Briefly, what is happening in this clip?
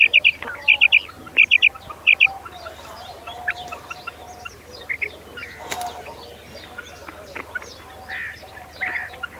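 Female quail calling.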